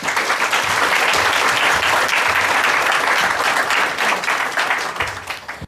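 Audience applauding: many hands clapping together, rising quickly, holding steady, then tailing off and stopping abruptly near the end.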